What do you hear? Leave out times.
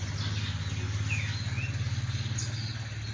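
A steady low engine hum, like a vehicle idling, with small birds chirping now and then over it.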